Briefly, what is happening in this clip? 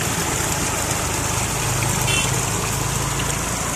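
Water running steadily over a bamboo slat screen and splashing into a mosquito net set as a fish trap: a continuous pouring, trickling rush.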